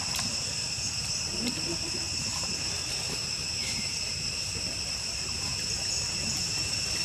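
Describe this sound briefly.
A steady, high-pitched insect chorus, holding two unbroken tones, over a low rumble.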